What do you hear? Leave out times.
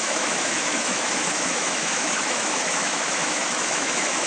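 Shallow rocky forest stream flowing over small cascades, a steady, even wash of water sound.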